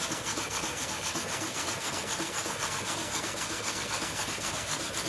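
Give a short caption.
A sawmill's horizontal log saw cutting lengthwise through a large tree trunk: a steady, unbroken rasp of the blade through the wood.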